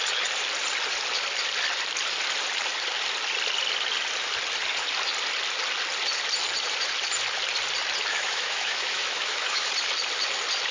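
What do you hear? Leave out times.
Steady rushing of running water, as from a stream.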